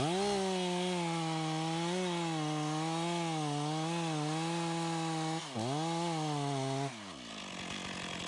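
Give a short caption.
Stihl two-stroke chainsaw held at high revs with the throttle wavering.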